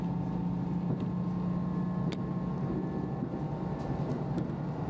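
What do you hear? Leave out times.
KiHa 54 diesel railcar running, heard from inside the carriage: a steady low engine drone mixed with wheel and rail noise.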